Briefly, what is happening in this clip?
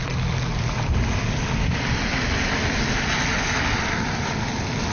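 Steady rain hiss over a wet street.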